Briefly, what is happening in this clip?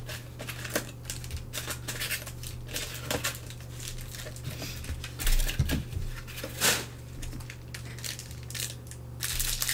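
Foil trading-card pack wrappers crinkling and tearing in crackly bursts as the packs are handled and one is ripped open. A steady low hum runs underneath.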